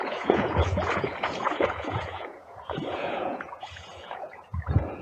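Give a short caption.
Water splashing and sloshing in irregular surges.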